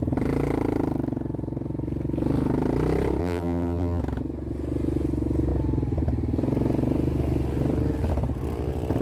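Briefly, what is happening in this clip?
ATV engine running under varying throttle while riding a dirt trail, its pitch rising and falling repeatedly.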